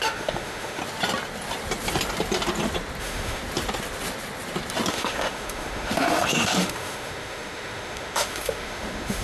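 Metal pots, cups and lids being handled: scattered clinks and knocks with some rustling, and a louder burst of clattering about five and a half seconds in.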